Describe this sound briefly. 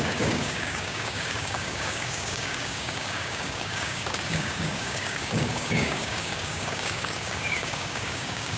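Steady rain falling on leaves and wet ground.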